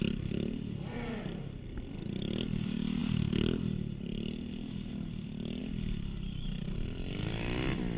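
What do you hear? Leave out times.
Small stunt motorcycles running in short throttle bursts, the engine note rising and falling as the bikes are wheelied and ridden past. Several sudden loud revs stand out.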